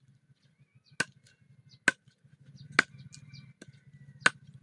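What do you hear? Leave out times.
Bolo knife chopping into the trunk of a small standing tree.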